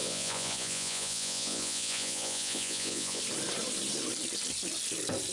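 Kitchen tap running steadily into a stainless steel sink.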